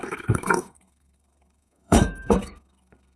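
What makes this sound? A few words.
spoon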